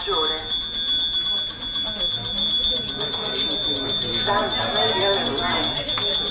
Corniglia, train station - electric bells
(binaural). two little electric bells attached to the front of the train station, ringing for no particular reason. at first I thought they ring when a train arrives at the station but then I noticed them ringing for long minutes even if no train was coming.
3 September 2014, 19:28